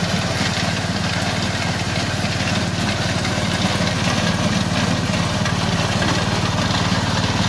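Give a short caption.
Single-cylinder diesel engine running steadily, belt-driving a multicrop thresher, with the thresher's drum and fan adding a steady high hiss.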